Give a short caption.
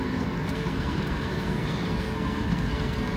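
Cabin noise of a Boeing 737-8 MAX taxiing slowly.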